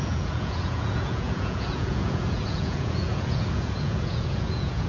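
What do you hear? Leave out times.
A steady low rumble of background noise, with many short, high bird chirps scattered over it.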